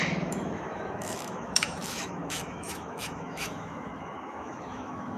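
Socket wrench ratcheting in short strokes on the top banjo bolt of a Toyota 2GR-FE V6's VVT-i oil line, a run of sharp metal clicks as the bolt is worked loose, over a steady low hum.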